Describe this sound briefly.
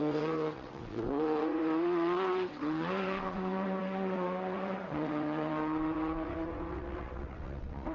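MG Metro 6R4 rally car's naturally aspirated 3-litre V6 at high revs, its note climbing and falling again and again through gear changes, with a few brief lifts off the throttle.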